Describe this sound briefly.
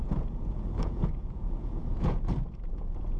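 Lotus Exige's engine heard from inside the cabin, its pitch rising as it revs up.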